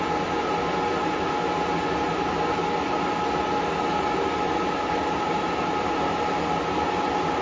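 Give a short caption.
A KSI SQC-38 CNC Swiss-type lathe running steadily: an even mechanical hum with a few steady high tones over it, holding the same level throughout.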